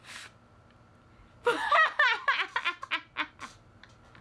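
A brief rustle of a kraft-paper envelope, then a woman bursts into loud, high-pitched laughter about one and a half seconds in, laughing in quick repeated bursts for about two seconds.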